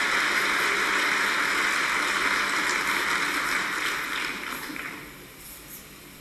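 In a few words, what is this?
audience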